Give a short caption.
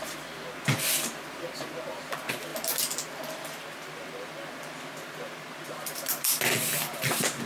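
Small objects handled and set down on a tabletop: a trading card in a rigid plastic top loader and a marker pen, giving light clicks and taps.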